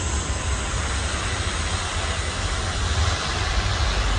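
Distant jet airliner engines: a steady rumble with a hiss above it, growing slowly louder.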